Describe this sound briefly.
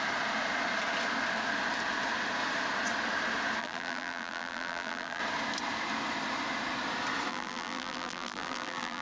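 Cabin climate-control blower fan running steadily with an even rushing hiss.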